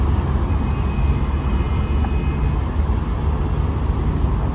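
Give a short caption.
Steady road-traffic noise at a busy city intersection: a continuous low rumble of passing cars, vans and trucks.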